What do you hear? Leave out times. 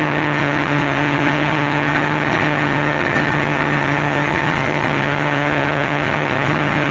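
Electric hydraulic power pack running steadily, a motor-and-pump hum and whine with several steady tones, while it drives the crane's boom and grab.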